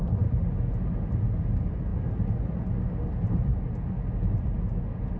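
Steady low rumble of road and engine noise inside a moving car's cabin, tyres running on the highway.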